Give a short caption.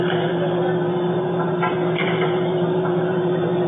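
Steady electrical hum in a small room, with a few small clicks and taps as a plastic water bottle is handled and set down on the table.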